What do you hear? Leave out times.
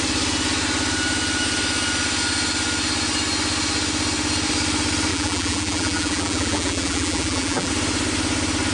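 Vertical band saw resawing timber boards: a loud, steady machine hum with the hiss of the blade cutting through the wood.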